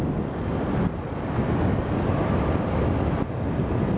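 Wind rushing over the microphone of a camera on a moving scooter, a steady loud buffeting, with the scooter's engine and road noise underneath.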